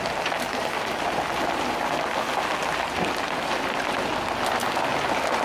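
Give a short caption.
Steady crunching of gravel, a dense crackle of many small clicks.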